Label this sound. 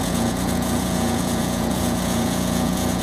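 welder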